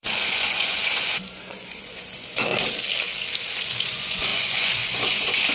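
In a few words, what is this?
frying food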